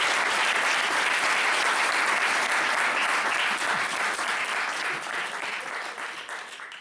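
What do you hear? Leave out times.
Audience applauding.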